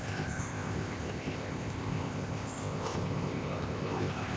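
Steady city street traffic: vehicle engines and road noise, growing a little louder toward the end.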